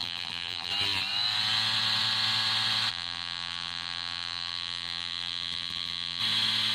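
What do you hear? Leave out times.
Homemade battery-powered mini grinder, a small electric motor spinning an abrasive cutting disc, running loud with a steady high whine while the steel tip of a compass is ground against the disc in a run of short scrapes.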